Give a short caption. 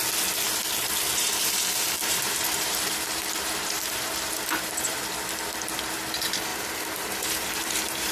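Chicken wings sizzling as they pan-fry in a stainless steel pan, a steady dense crackle with a steady hum underneath.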